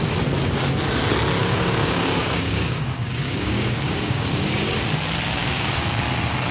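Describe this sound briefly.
Several demolition derby cars' engines revving and running hard together, rising and falling in pitch.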